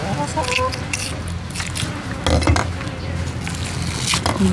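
Kitchen scissors snipping through a large fish's belly, two sharp cuts about two and a half seconds in, with chickens clucking in the background.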